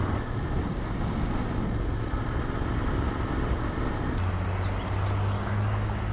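Royal Enfield Interceptor 650's parallel-twin engine running on the move under heavy wind rush. About four seconds in, the wind noise drops and a steady engine note comes forward, as the bike slows.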